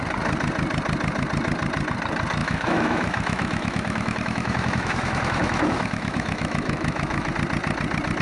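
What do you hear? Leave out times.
Ursus C-330 tractor's two-cylinder diesel engine running under load as the tractor is driven in tight turns, its firing pulses clearly heard. The engine note dips briefly a few times along the way.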